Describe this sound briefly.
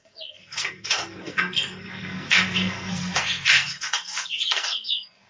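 Clinks, knocks and scrapes of metal and plastic shoe-rack parts being handled and fitted together.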